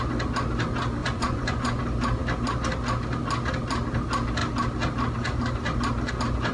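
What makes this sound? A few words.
ticking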